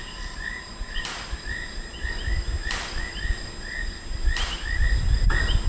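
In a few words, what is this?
night chorus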